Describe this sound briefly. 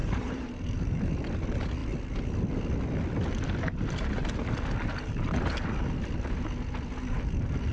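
Wind rushing over a chest-mounted action camera's microphone as a mountain bike descends a dirt trail, with the tyres rolling over loose dirt and scattered clicks and knocks from the bike.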